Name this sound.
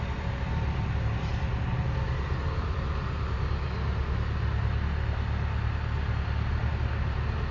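backhoe loader engine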